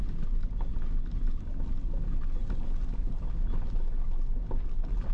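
Tow truck driving slowly along a gravel road, heard from inside the cab: a steady, loud low rumble from the engine and tyres.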